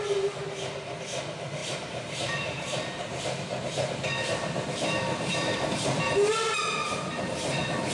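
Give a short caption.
Steam locomotive whistle: a short blast.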